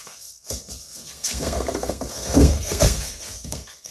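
Heavy cardboard box being ripped open by hand, its stapled seams tearing loose: irregular tearing and scraping starting about one and a half seconds in, with the loudest sharp rip about a second later.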